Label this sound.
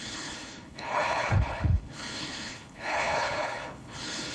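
breathing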